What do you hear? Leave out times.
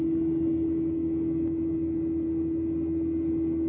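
A jet airliner's turbofan engine heard from inside the cabin, from a window seat beside it, in flight: a steady loud roar with a constant droning hum.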